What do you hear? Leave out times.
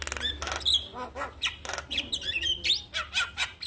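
Javan myna singing a fast, varied run of chattering clicks and whistled gliding notes.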